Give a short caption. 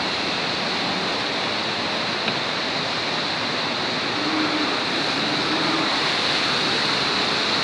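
River rapids: white water rushing over rocks in a dense, steady rush that holds its level throughout.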